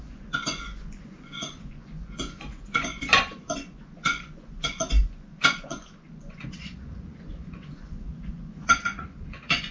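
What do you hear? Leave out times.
Metal spoons and forks clinking and scraping against ceramic plates and bowls during a meal, in irregular, quick, sharp clinks.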